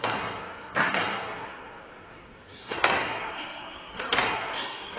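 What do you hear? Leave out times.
Squash ball struck back and forth in a rally.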